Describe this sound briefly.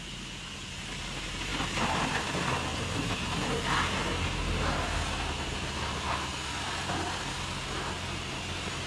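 Self-serve car wash high-pressure wand spraying a rinse onto a truck's body.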